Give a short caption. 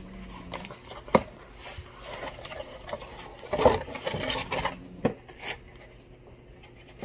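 Cardboard comic mailer being opened by hand: flaps and packing scraping and rubbing in several short stretches, with a few sharp clicks and taps between them.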